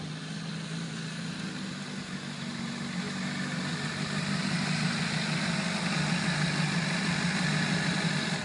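Honda CBR1000RR sportbike's inline-four engine running at a steady pitch, growing gradually louder, then cut off by a sharp click near the end.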